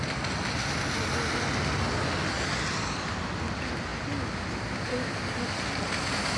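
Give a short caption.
Steady wash of rain and traffic on a wet street, heard from under an umbrella.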